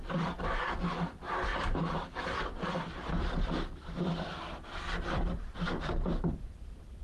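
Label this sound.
wood scraping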